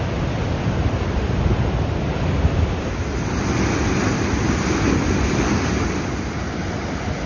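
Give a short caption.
The Dornbirner Ach in flood after heavy rain: a steady, loud rushing of fast, churning brown water.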